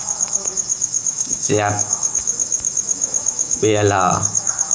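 A cricket trilling steadily in the background: one high tone pulsing rapidly without a break.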